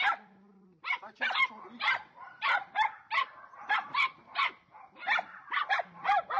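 A small dog barking repeatedly in quick, high-pitched yaps, two or three a second, with a short pause about half a second in.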